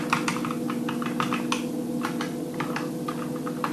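Typing on an A4Tech Bloody B975 keyboard with optical-mechanical switches: a fast, irregular run of loud key clicks and clacks, several presses a second.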